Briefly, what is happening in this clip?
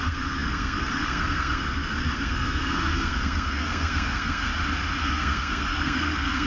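Steady loud rush of wind on a GoPro's microphone during wingsuit freefall, with a constant whistling hiss over a low rumble.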